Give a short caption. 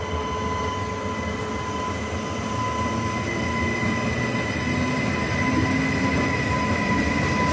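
A train approaching on the line.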